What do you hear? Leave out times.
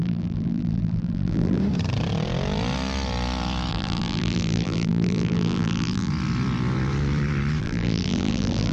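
ATV engine heard from the rider's seat, revving up and dropping back again and again as the quad is ridden over sand trails.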